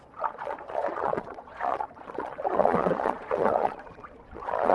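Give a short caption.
Water splashing and gurgling in irregular swells, stirred up by spot-necked otters swimming and hunting.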